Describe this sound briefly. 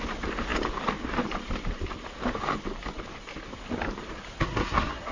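Wind rumbling across the microphone of a mountain bike riding fast down a dirt trail, with the bike and tyres rattling and clattering over the rough ground.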